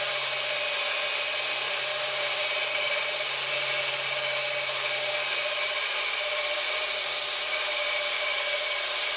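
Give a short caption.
A 2x72 belt grinder, driven by a three-phase motor on a VFD, grinds a metal rod against its abrasive belt: a loud, steady hiss over a whining motor and belt.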